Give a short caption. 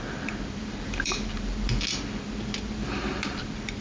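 Fine steel tweezers clicking and scraping against a brass lock cylinder as driver pins and springs are picked out of its pin chambers, a scatter of faint, irregular metallic ticks with a few soft handling rustles.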